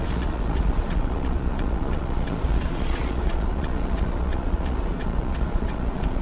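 Steady road and engine rumble heard inside a moving vehicle through a dashcam microphone, with a light regular ticking over it.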